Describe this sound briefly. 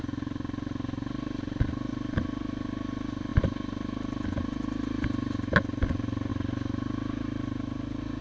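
Trail motorcycle engine running steadily at low speed over a rough dirt lane, with frequent sharp knocks and rattles as the bike jolts over ruts and stones.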